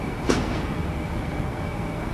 "Night on west terrace April 1st" Soundscape
Chapter XXX of Ascolto il tuo cuore, città, I listen to your heart, city
Wednesday April 1stth 2020. Fixed position on an internal terrace at San Salvario district Turin, three weeks after emergency disposition due to the epidemic of COVID19. Different position as previous recording.
Start at 10:52 p.m. end at 11:39 p.m. duration of recording 47'02''.
Torino, Piemonte, Italia, April 2020